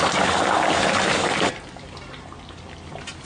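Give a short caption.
Thick braising sauce bubbling and crackling steadily around pork belly in an uncovered pot over low heat, reducing.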